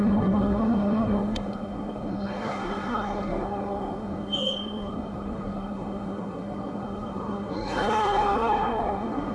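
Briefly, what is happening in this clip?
Passenger train carriage running on the rails with a steady rumble.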